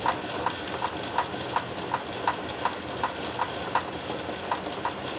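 Rhythmic clip-clop clicking, about three evenly spaced clicks a second like trotting hoofbeats, over a steady hiss.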